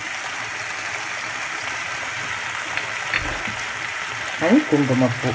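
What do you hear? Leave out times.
Grated carrot, milk and kova cooking down in an aluminium pan over a medium gas flame, sizzling steadily, with a steel spoon stirring now and then.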